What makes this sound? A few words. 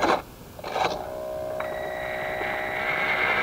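toy forklift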